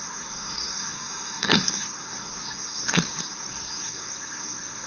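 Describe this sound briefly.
Steady high-pitched insect chorus, broken by a handful of sharp knocks.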